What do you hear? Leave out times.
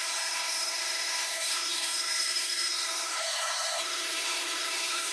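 Electric trim router cutting a slot in plywood.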